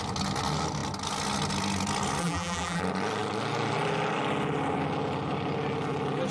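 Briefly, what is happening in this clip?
Car engine idling with a deep, steady rumble.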